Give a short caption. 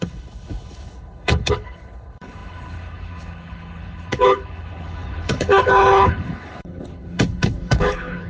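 Car horns from many different cars honked one after another, each pressed from the driver's seat. Most are short single or double taps.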